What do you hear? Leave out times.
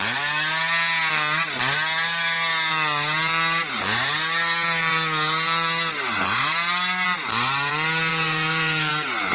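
Small Maestro two-stroke chainsaw ripping lengthwise along a felled coconut palm trunk.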